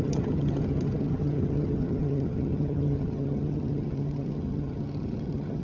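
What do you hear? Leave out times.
Car cabin sound while driving: steady engine and road noise.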